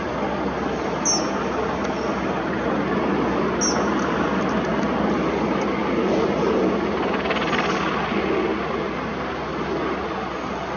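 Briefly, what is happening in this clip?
Distant Merlin helicopter.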